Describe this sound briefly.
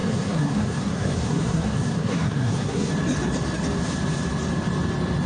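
Cabin sound of a Volgabus 5270G2 city bus on the move.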